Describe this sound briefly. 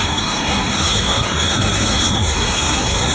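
Jet airliner engines running at taxi power as aircraft roll past, a steady rushing noise.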